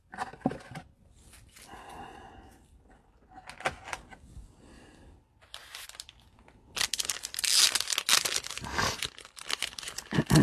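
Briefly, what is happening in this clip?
Handling noise of packaging being worked by hand.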